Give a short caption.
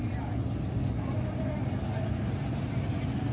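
Several dirt-track race cars running laps together, their engines rising and falling in pitch as they accelerate down the straights and lift for the turns.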